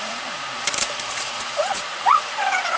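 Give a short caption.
LEGO plastic bricks being handled and pressed together: scattered sharp clicks and taps.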